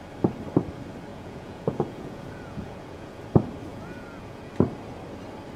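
Fireworks going off: six sharp bangs at uneven intervals, some in quick pairs.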